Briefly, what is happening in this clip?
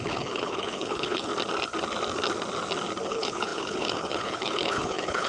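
Child's bicycle rolling along an asphalt path: a steady hiss of tyres on the rough surface, with frequent small rattles and clicks.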